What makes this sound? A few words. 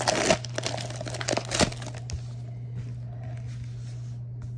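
booster pack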